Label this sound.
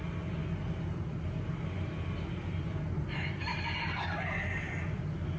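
rooster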